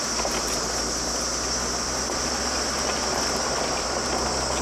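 Land Rover Discovery 2 Td5's five-cylinder turbodiesel running with a steady low rumble, heard from inside the cabin, the rumble growing a little about half a second in. A steady high chirr of insects runs over it.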